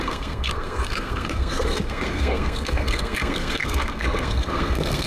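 Chewing and lip-smacking on charred roast lamb leg: a steady run of small wet clicks and crackles from biting and tearing the meat. A low hum runs underneath.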